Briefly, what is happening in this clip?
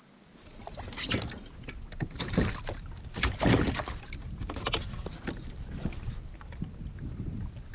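Wind rumbling on the microphone aboard a kayak.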